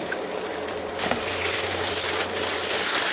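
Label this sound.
aluminium foil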